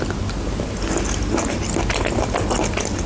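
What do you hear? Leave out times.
Close-miked chewing.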